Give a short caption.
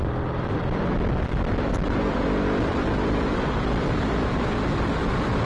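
2010 Triumph Bonneville T100 motorcycle riding at road speed: its parallel-twin engine running under loud, steady wind rush on the microphone.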